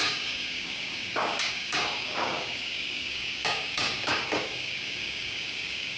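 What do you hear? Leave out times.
Hammer tapping on a wooden workpiece: about seventeen sharp strikes in irregular twos and threes, over a steady background hiss.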